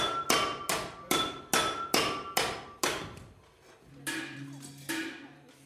Gamelan Factory - Solo, Laban, Kec. Mojolaban, Kabupaten Sukoharjo, Jawa Tengah 57554, Indonésie - Gamelan Forge
Solonese workers in a Gamelan Forge - grinding, tuning and hammering Gongs.